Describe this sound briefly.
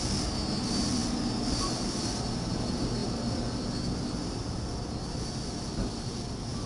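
SEPTA Kawasaki light-rail trolleys at a loop: a steady low hum from the trolleys' equipment, and a high wheel squeal as a trolley rounds the tight curve of track.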